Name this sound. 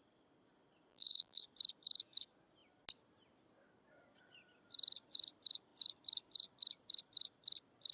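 cricket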